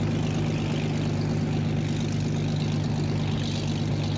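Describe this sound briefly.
Rolls-Royce Merlin III V12 engine of a Hawker Hurricane Mk.I running at low power while the fighter taxis, propeller turning.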